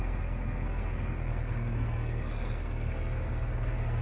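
Case excavator's diesel engine running steadily, a low hum heard from inside the cab while the machine is moved.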